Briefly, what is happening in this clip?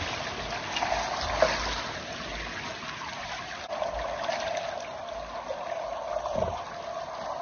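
Kenai River water running steadily, with a few brief knocks.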